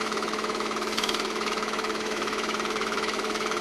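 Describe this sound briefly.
8mm film projector running: a steady mechanical hum with a few brief, sharp clicks scattered through it.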